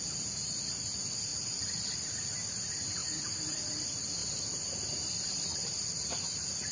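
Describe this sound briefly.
A faint, steady, shrill chorus of insects droning on a few high pitches.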